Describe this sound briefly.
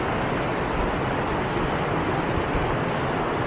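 Steady, even rushing noise that holds at the same level throughout, with no breaks.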